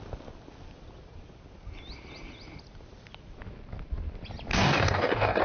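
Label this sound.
shotgun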